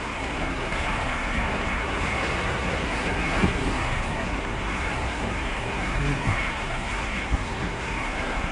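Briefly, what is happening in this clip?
Terex TV 1300-1 tandem road roller running as it rolls over crushed stone, a steady engine noise.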